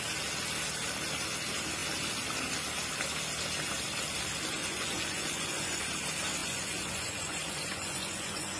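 Steady faint hiss with a low hum underneath.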